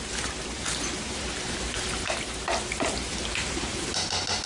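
Plastic spoon pressing and stirring saucy penne pasta in a slow cooker crock, with a soft wet squelch and irregular clicks and taps, a quick run of them near the end.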